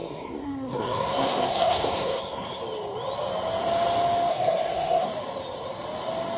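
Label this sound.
balloon pump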